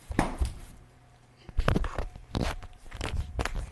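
Handling noise of a camera being picked up and moved against clothing: scraping, rustling and knocks, a short burst about a third of a second in, then a busier run from about two seconds in.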